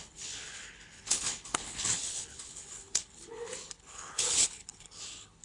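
Handling noise: rustling with a few sharp clicks as a hand touches a drone battery charging hub and its batteries and cables.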